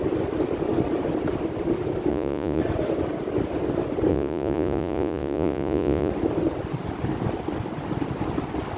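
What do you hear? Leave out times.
Steady rush of air and fan noise from a wind tunnel blowing on a test piece.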